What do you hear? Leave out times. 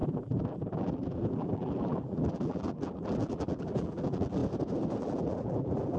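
Wind buffeting the camera microphone.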